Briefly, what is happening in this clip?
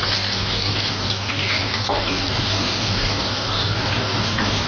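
Battered spiral potato sizzling and crackling in the hot oil of a deep fryer.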